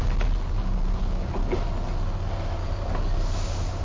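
Non-air-conditioned double-decker bus driving in heavy rain: a steady deep engine rumble under an even hiss of rain and wet road, with a brief high hiss near the end.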